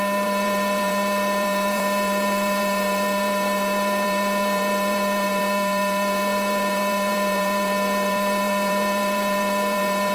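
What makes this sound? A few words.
electrical hum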